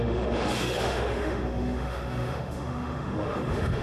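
A breathy, snort-like exhale close to the microphone, about a second in, which the listener takes for a companion's breathing.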